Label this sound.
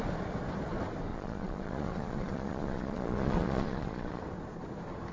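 wind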